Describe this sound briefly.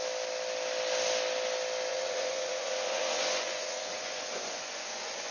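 Pressure washer running, its water jet hissing steadily against a car's wet paint and glass, with a steady hum from the machine under the spray. The hiss swells briefly several times as the jet sweeps across the panels.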